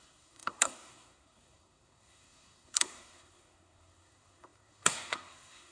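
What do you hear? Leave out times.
Sharp plastic clicks from a Honda SH 150i scooter's smart-key ignition knob being pushed and turned.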